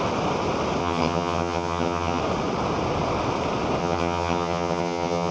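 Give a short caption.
Ocean surf breaking on the shore, a steady, continuous wash of waves.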